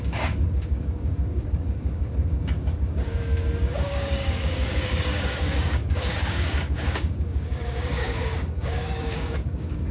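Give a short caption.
Cordless drill with a step drill bit boring through a white plastic plumbing-pipe offcut: a couple of knocks as the drill and pipe are picked up.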